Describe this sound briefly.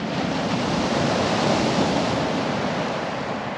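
Surf breaking and washing up a shingle beach, the rush of the waves swelling and easing, with wind buffeting the microphone.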